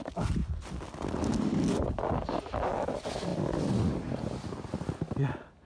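Snowboard sliding down a snowy slope: a rough scraping hiss of the board over the snow, mixed with scattered knocks and rustles. It slows and dies away near the end as the board loses momentum and stops.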